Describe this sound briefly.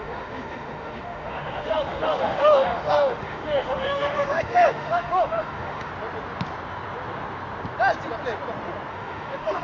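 Footballers shouting and calling to one another across an open pitch in short bursts, with a few sharp thuds of the ball being kicked.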